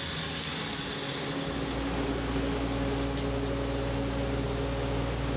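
Electric hoist motor running steadily under load, winching a ram carcass up by its horns; the steady hum starts about a second in.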